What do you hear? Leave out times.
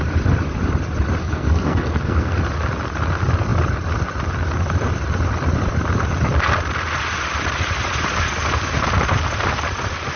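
Riding noise from a moving motorcycle at around 60 km/h: wind rushing over the microphone with a low rumble underneath.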